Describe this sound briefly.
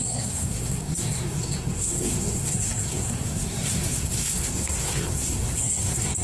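Weimaraner puppies' paws rustling and crunching through dry leaf litter as they scramble about, with scattered light clicks and taps.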